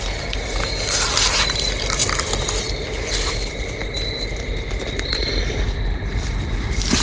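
Footsteps crunching irregularly through dry leaf litter, with branches and brush scraping against clothing as people push through thick undergrowth.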